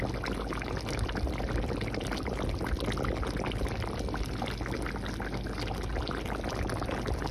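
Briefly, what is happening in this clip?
Chicken curry simmering in a pan on the stove, its gravy bubbling with a steady crackle of small pops.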